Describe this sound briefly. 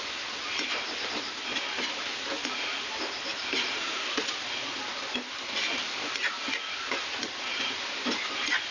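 Squid balls frying in hot oil in a wok: a steady sizzle, with frequent sharp clicks and scrapes as a spatula stirs them against the pan.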